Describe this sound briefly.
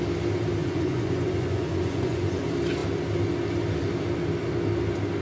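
Steady mechanical hum of a kitchen extractor fan running over the stove, with a few faint short clicks.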